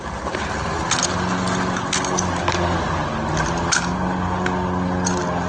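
Sharp slaps and clacks of a drill rifle being handled, spun and caught during an exhibition drill routine, the loudest right at the start and another about three and a half seconds in. A steady low drone sets in about a second in underneath.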